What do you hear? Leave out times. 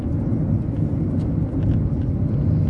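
Steady low rumble of a car driving along a road, engine and tyre noise heard from inside the cabin, with a few faint light ticks now and then.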